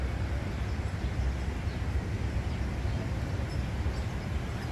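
Domestic goose grazing, its bill giving faint clicks as it plucks at the grass, over a steady low rumble.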